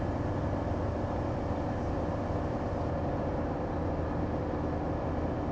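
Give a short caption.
Calima MXP-780 ultralight's engine and propeller running steadily in level flight, heard from inside the cockpit.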